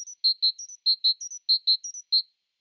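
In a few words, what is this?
songbird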